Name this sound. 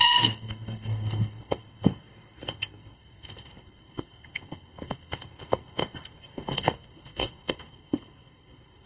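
squeaky toy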